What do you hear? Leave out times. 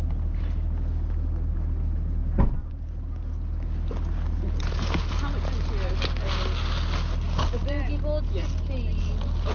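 Chatter of people talking, over a steady low rumble.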